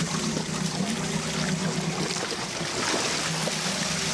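Boat engine running with a steady low drone while trolling, under wind noise and the wash of the sea, with water splashing alongside as a hooked coho salmon thrashes at the surface.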